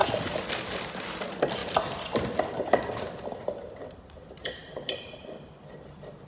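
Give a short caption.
Hand screwdriver turning blade-mounting screws out of the metal rim of a KDK ceiling fan's motor.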